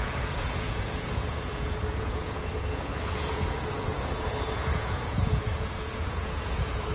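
Airbus A380 jet engines running at taxi power: a steady rushing noise with a faint constant whine, and low rumbles that swell about five seconds in.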